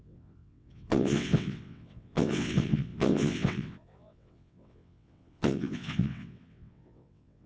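Four sniper rifle shots while the rifles are being zeroed, each a sharp crack followed by a rolling echo that dies away over most of a second. The second and third come less than a second apart, and the last follows after a pause of over two seconds.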